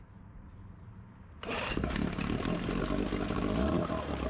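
Evinrude 6-horsepower twin-cylinder two-stroke outboard firing up about one and a half seconds in, then running with its revs rising and falling.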